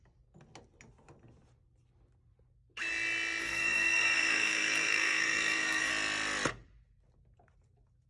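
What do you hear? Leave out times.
RIDGID battery-powered ProPress tool crimping copper press fittings at a ball valve, three presses in all.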